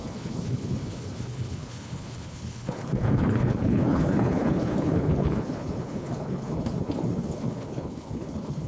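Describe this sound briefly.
Steady rain falling.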